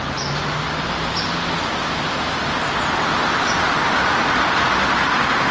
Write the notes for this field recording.
Un matin après la pluie. On entend le trafique des voitures et des transports publiques. One morning after the rain. We hear traffic in cars and public transport, Rec: Zoom h2n - processed